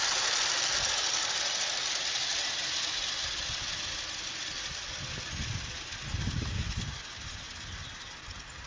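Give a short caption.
G-scale model train rolling along garden-railway track.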